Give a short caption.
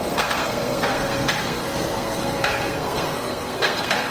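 Infrared telescope observatory dome rotating on its track.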